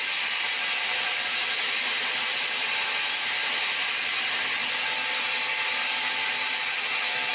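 Large vertical band saw ripping lengthwise through a big log as workers feed it through by hand: a loud, steady sawing noise of the blade in the wood.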